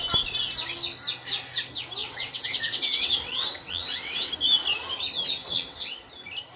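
Male canary in breeding condition singing: a fast rolling trill of rapid, evenly repeated down-sweeping notes about half a second in, then varied chirps and short phrases that fade near the end. A single sharp click comes just after the start.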